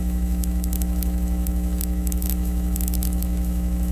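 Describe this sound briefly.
Steady low electrical hum with a light crackle of static throughout, the noise of a silent film transfer; no sound from the game itself.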